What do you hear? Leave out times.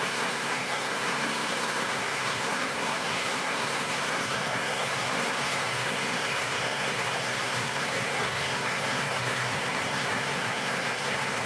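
1973 Ski-Doo Elite's fan-cooled two-cylinder two-stroke engine idling steadily, its engine hood open.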